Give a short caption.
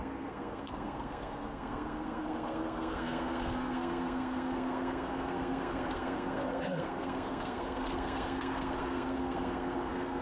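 Bicycle rolling along a tarmac cycle path, with a steady rolling noise and a low two-note hum.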